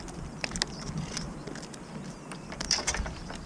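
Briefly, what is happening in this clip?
Scattered light knocks and taps on wooden jetty boards.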